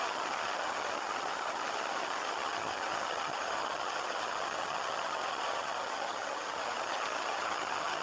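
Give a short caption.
Rocky river in spate after heavy rain: fast white water rushing over stones in a steady, loud rush.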